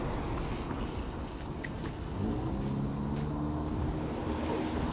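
City street traffic: a steady rush of vehicle noise, and from about two and a half seconds in a vehicle engine rising in pitch, then holding steady.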